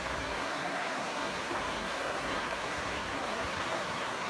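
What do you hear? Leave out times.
Shallow, rocky mountain river rushing steadily over boulders and through riffles: a constant, even hiss of moving water. A few brief low thumps come through now and then.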